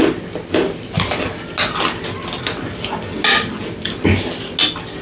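Eating by hand from stainless steel plates: fingers mixing and scooping rice against the metal, with scattered short clicks and scrapes, the loudest about three and a half seconds in.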